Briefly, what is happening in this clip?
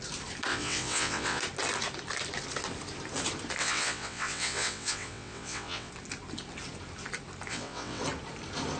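Crinkling and rustling of a plastic treat pouch being handled and opened, coming in bursts with short quieter gaps.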